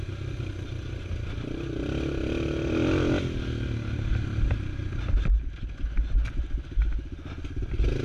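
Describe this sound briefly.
Yamaha TT-R230 dirt bike's single-cylinder four-stroke engine running under load, its pitch rising and falling again and again with the throttle. Frequent clattering thuds from the bike come through over it.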